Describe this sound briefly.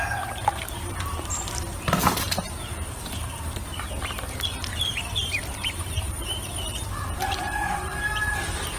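Ducklings peeping in short, high repeated runs.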